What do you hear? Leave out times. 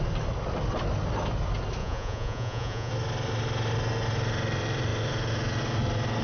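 Mercedes-Benz T1 4x4 van's engine running while driving, heard from inside the cab.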